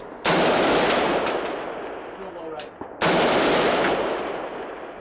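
Two rifle shots, about three seconds apart, each cracking out suddenly and then trailing off in a long rolling echo.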